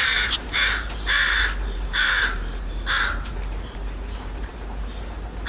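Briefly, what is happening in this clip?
Crow cawing.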